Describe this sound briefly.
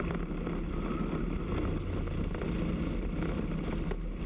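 Briggs & Stratton LO206 kart engine, a single-cylinder four-stroke, running hard at high revs, heard close up from on board the kart. Its pitch shifts a little as the kart speeds up and slows through the corners.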